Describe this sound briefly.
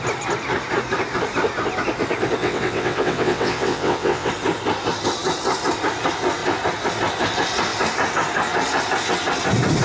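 Two steam locomotives double-heading a train, working hard with a fast, even beat of exhaust chuffs.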